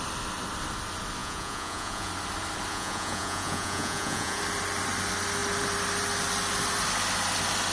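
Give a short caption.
Rotary snow blower truck running steadily, a low engine drone under the even hiss of the blower throwing snow.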